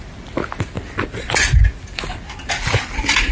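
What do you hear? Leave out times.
Irregular footsteps on dry forest ground, with short crackles and low thumps.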